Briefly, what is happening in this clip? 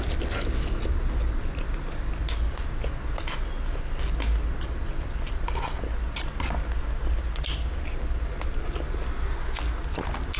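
A person chewing and biting Thai barbecue meat, with many small scattered clicks and smacks over a low steady hum.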